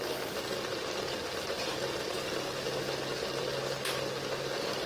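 Lemongrass and turmeric spice paste sizzling as it fries in oil in a pot, a steady bubbling hiss. A single sharp click about four seconds in.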